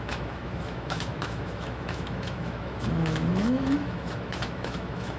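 Tarot cards being shuffled and handled: a run of light, irregular card clicks and flicks. A short rising hum comes about two and a half seconds in.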